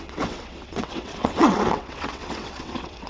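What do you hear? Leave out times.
Zipper on a soft drone carrying case being pulled open.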